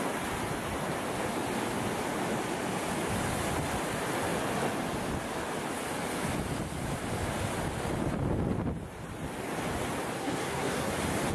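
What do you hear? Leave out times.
Lake Superior waves breaking and washing over the bare rock shoreline in a steady surf, with wind buffeting the microphone.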